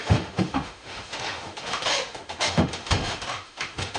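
A chest of drawers being shifted and manoeuvred, giving a string of irregular knocks and bumps.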